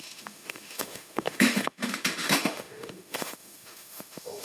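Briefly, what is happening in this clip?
Scattered knocks and clatters of a hard plastic toy being handled and knocked about, about eight sharp hits spread unevenly with quieter rustling between them.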